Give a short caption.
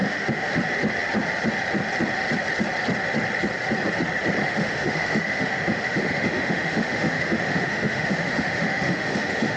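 Maunsell SR Q class 0-6-0 steam locomotive 30541 working a train, its exhaust beats quickening as it gathers speed over a steady hiss.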